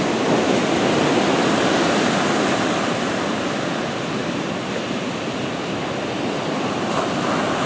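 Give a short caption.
Atlantic surf breaking and washing up a sandy beach.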